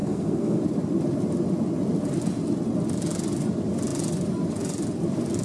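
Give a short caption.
Boeing 737 jet engines at takeoff thrust, heard inside the cabin as a steady, loud rumble during the takeoff roll and liftoff.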